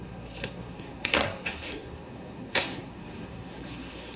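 Scissors snipping through pom-pom trim: a few short, sharp snips, the loudest a little over a second in.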